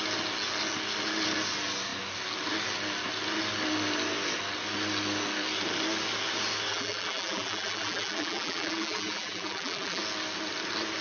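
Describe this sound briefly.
Handheld angle grinder grinding a steel cleaver blade: a steady motor whine under a loud, harsh grinding hiss.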